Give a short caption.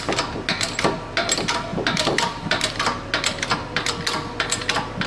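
Shop press being worked to push the old rear hub bearing out of a VAZ 2110 hub.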